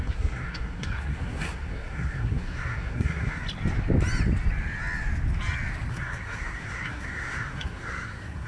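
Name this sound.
bird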